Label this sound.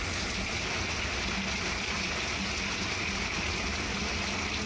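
rain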